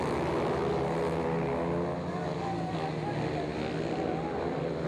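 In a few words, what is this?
speedway motorcycle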